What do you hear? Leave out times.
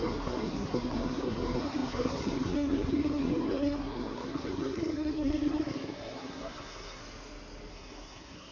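LNER Azuma intercity train running past on curved track.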